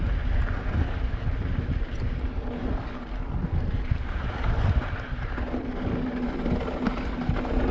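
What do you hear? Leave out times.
Mountain bike riding down a dirt trail with loose rock: steady rushing noise of tyres and wind on the microphone, broken by frequent knocks and rattles as the bike goes over bumps.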